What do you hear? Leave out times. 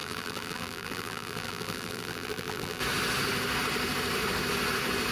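A cork fishing-rod handle blank spinning on a metal rod under a power tool's motor while sandpaper rubs against it, a steady running and rubbing sound.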